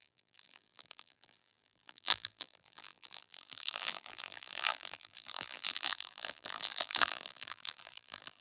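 Foil wrapper of a Panini Contenders Draft Picks trading-card pack being torn open and crinkled. It starts with faint crackles, then loud crackling runs from about two seconds in until just before the end.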